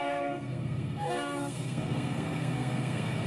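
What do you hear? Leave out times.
A Florida East Coast diesel locomotive's multi-chime air horn.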